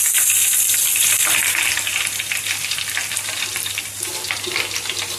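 Hot oil sizzling and crackling with many small pops as a breaded beef milanesa is lifted out of the frying pan. The sizzle is strongest at first and dies down gradually.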